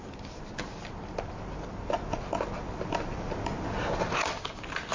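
Hands handling cardboard packaging and the projector on a table: scattered light taps and knocks, with one louder knock about four and a half seconds in.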